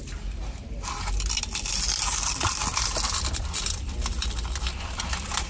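Loud crunching of a Korean corn dog's crisp, crumb-coated batter being bitten into and chewed: a dense run of crackles from about a second in until just before the end.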